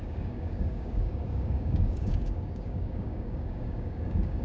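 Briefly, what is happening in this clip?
Steady low rumble of road and engine noise heard inside a moving minivan.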